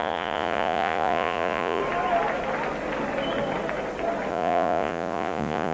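Arena crowd noise: many voices talking and calling out over one another, with no single voice standing out.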